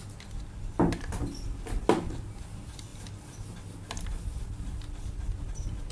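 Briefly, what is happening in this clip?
Kitchen handling sounds around a stainless steel mixer jar.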